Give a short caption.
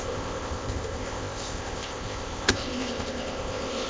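Honey bees buzzing around an open hive, a faint steady drone.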